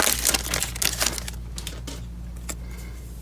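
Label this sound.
card pack wrapper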